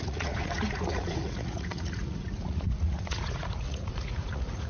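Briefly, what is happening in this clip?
Shallow muddy water trickling and sloshing as a plastic basket scoops and sieves through it.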